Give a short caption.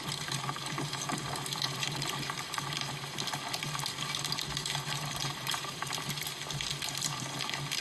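Crackling fire: a steady hiss with frequent, irregular sharp pops and snaps.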